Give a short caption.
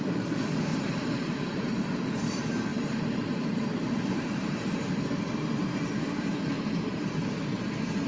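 Freight train cars rolling steadily past over the tracks, a continuous rumble of wheels on rail, heard from inside a car.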